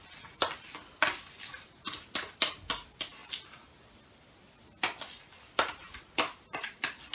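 Spoon stirring thick slime, a glue and contact lens solution mix, in a plastic bowl: irregular clicks and scrapes of the spoon against the bowl in quick clusters, with a short lull before the middle.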